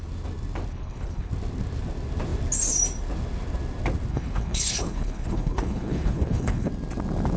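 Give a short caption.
EMD GP9 diesel-electric locomotive with its 16-cylinder two-stroke 567 engine, heard aboard while the train is moving: a steady low rumble of engine and wheels on rail. Brief high squeals cut through it several times.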